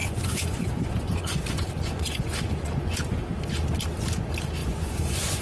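Close-up chewing of a mouthful of sandwich, with irregular sharp mouth clicks and crinkling of the paper wrapper, over a steady low hum.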